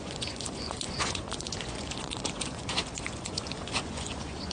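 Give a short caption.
Kittens eating boiled egg from paper plates: a continuous, irregular run of small chewing clicks and mouth smacks, with an occasional sharper click.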